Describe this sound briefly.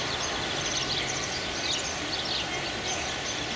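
Small birds chirping over and over, short falling high notes, over steady background noise.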